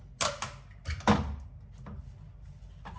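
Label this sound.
blender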